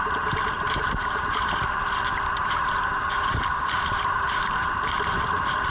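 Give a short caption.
A steady mechanical hum that holds one pitch throughout, with irregular low thuds and rumble of wind on the microphone.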